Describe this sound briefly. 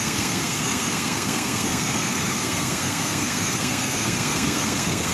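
Muddy floodwater rushing and churning over a concrete spillway and through a concrete channel.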